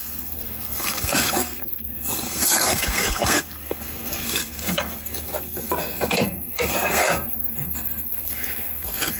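Intermittent rubbing and scraping with scattered clicks, the sound of mechanical parts being moved and worked by hand. The loudest is a scrape about two and a half seconds in, with a cluster of sharper scrapes later.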